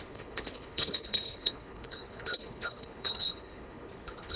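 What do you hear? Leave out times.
Steel pushrods of a Ford 289 V8 clinking as they are pulled out of the engine by hand.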